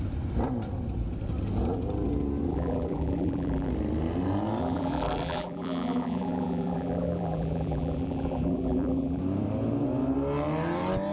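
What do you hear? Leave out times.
Motorcycle engines under way, their pitch climbing and falling smoothly several times as they speed up and ease off.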